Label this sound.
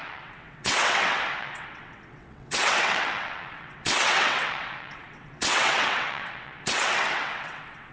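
rifle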